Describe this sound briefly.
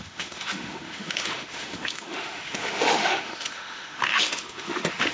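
Rubber boots squelching and sucking in thick clay mud as they are worked down and pulled out, an irregular run of wet slurps and pops.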